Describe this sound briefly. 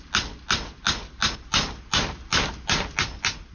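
Hand work with a tool: a few scattered knocks.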